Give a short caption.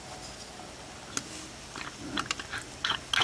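Small sharp clicks and taps of a diecast metal toy car being handled.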